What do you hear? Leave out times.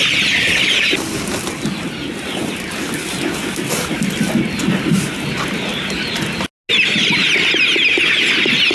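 A large flock of young chickens in a crowded poultry house peeping and chirping all at once, a dense high-pitched chatter.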